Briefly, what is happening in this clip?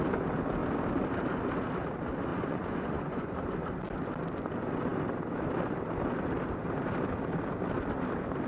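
Honda Africa Twin CRF1000L motorcycle on the move.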